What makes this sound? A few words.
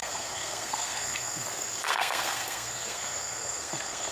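water splashing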